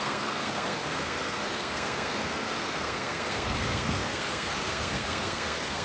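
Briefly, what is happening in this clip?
Steady rushing hiss of water, even and unbroken.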